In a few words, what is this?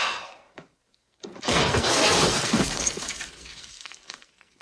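crash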